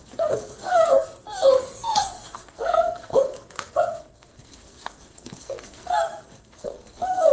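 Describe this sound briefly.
A litter of five-week-old hound puppies whining and yipping as they crowd over a bone.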